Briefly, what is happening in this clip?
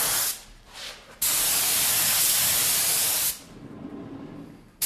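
Gravity-feed compressed-air spray gun spraying lacquer.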